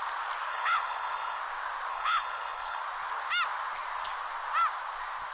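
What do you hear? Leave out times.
Gulls giving short single calls at irregular intervals.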